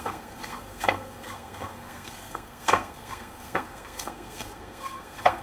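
A spatula scraping and tapping around a nonstick kadhai as it stirs dry desiccated coconut and roasted peanuts, with uneven strokes about every second. There is no sizzle: the gas is off and the coconut is only toasting in the pan's leftover heat.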